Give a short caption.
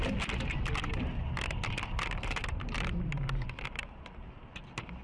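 Road vehicle crash picked up by a dashcam's microphone.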